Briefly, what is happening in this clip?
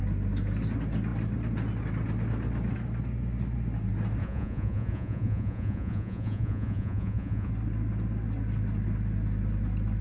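Heavy earthmoving machinery's diesel engine running steadily, with scattered light clicks and rattles over it.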